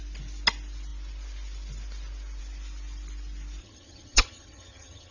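Two sharp clicks about three and a half seconds apart, over a quiet steady room hum and hiss.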